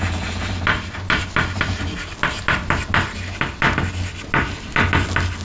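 Chalk writing on a blackboard: an irregular string of sharp taps and short scratches, about two or three a second, as words are written out.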